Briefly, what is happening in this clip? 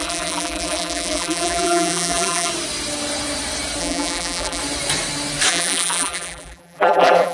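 A tiny remote-control helicopter's electric motor and rotor whirring steadily, with a faint whine that wavers slightly in pitch.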